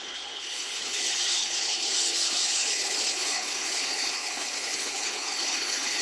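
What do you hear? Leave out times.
Cordless chop saw cutting through a brick: the motor starts suddenly and runs with a steady, loud whine while the disc grinds through the brick.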